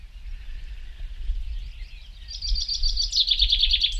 out of Chickerell and into countryside
spring, birds, Chickerell
Dorset, UK, 10 April